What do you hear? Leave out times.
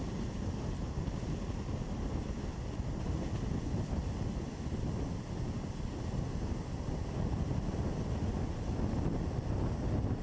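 Wind buffeting a microphone mounted on the outside of a moving passenger train, over the train's rumble on the rails.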